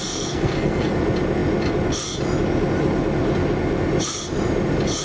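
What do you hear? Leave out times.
Cab noise of an EMD FP7 diesel locomotive under way: its 16-cylinder EMD 567 diesel engine drones steadily.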